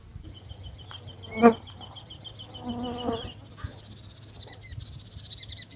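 Small wild creatures calling: a fast, evenly pulsed high trill for about three seconds, then higher chirping trills. A short, loud call about one and a half seconds in and a fainter, longer call a second later, over a faint low hum.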